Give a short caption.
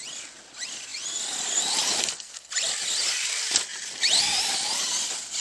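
ARRMA Kraton 6S RC truck's brushless electric motor and gear drive whining high-pitched, rising and falling in pitch with the throttle, in several hard runs with short quieter gaps between them.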